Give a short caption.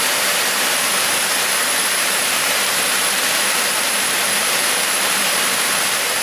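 Custom rotary indexing parts washer running: a steady hiss of its spray and air, with a thin high tone over it and a few faint clicks.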